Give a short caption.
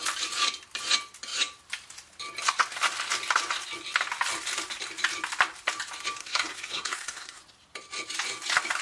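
Wire brush scrubbing rust off a 2004 Jeep Liberty's rear brake rotor: rapid, continuous metal-on-metal scraping, broken by a few short pauses.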